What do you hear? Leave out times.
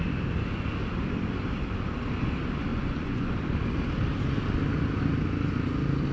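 Motorcycle engine running as it is ridden through town traffic, its pitch shifting with the throttle, under steady wind and road noise.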